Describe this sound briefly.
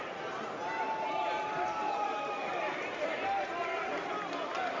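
Hubbub of a busy sports hall: many overlapping voices of spectators and coaches calling out.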